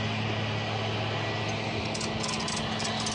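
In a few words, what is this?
tow truck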